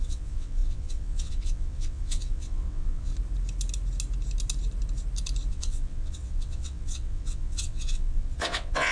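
Small steel fittings of a takedown finka knife ticking and clinking in the hands as the knife is reassembled, with a louder metallic scrape lasting under a second about eight and a half seconds in. A steady low hum runs underneath.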